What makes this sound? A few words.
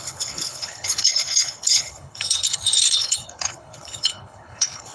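stone flakes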